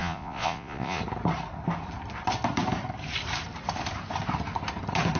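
Rottweiler nosing and shoving a large ball around a concrete patio: irregular knocks and scuffs of the ball and its paws, with the dog panting, and a louder cluster of knocks near the end.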